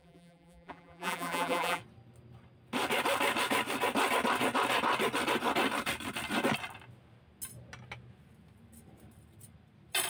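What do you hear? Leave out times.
Hacksaw blade sawing through a fiberglass rod held on a wooden block: a short run of strokes.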